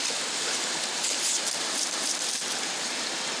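Steady outdoor hiss with a few light rustles and clicks of dry twigs and grit near the middle, as a hand picks a small plastic card case up off the ground.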